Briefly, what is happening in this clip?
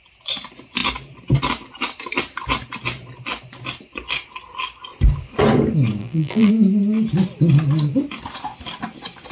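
A person crunching and chewing a crisp spicy chip.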